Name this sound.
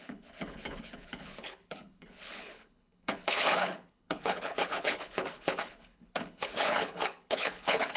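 scrubbing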